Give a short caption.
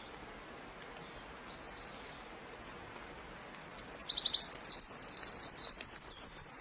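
A songbird singing three high phrases, each a string of quick chirping notes running into a rapid trill. The first phrase is short.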